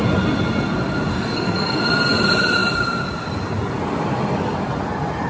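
A low-floor electric tram rolls past close by, with a steady rumble of wheels on rail. A high-pitched whine swells about two seconds in and fades a second later.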